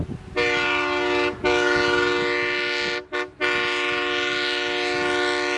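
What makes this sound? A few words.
train horn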